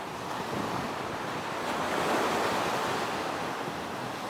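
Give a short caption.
Small ocean surf breaking and washing up the beach.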